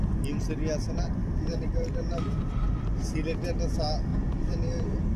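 Steady low rumble of a moving road vehicle heard from inside, with voices talking now and then over it.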